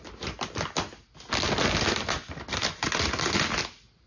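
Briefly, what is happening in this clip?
Silver anti-static shielding bag crinkling and crackling as it is handled and opened, in spells of dense crackle with short pauses between them.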